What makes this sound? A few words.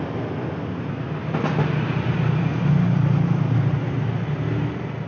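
traffic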